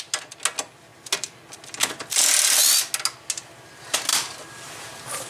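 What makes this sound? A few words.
hammer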